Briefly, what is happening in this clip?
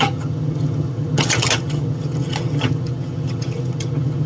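Hands rummaging on a shelf with a few light taps and rustles.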